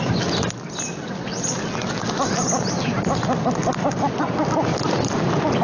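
A parrot eats seed from a hand right beside the microphone, its beak giving sharp clicks every so often as it cracks seeds. Other birds call softly and repeatedly in the background, with a few high chirps.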